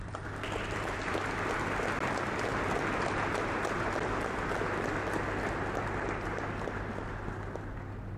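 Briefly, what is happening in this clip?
Audience applauding.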